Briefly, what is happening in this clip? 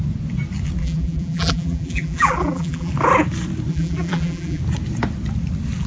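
Three-week-old Havanese puppies whimpering and squeaking.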